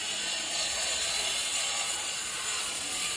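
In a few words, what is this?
tools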